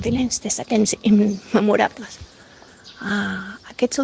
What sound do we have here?
Guacimara Martínez
Record de la Plaça de l'Església
Remembrance of the Church Square
Brossart, Square, Bells, Esglesia, Remembrance, Church, Teacher, Bordils, Campanes